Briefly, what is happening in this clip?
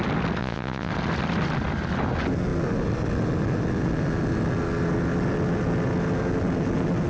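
Onboard sound of a Yamaha R15 V3's 155 cc single-cylinder engine accelerating hard up through the gears, with heavy wind rush over the microphone.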